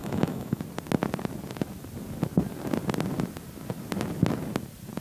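A dozen or so sharp, irregular clicks and knocks, spaced unevenly, over a quiet background.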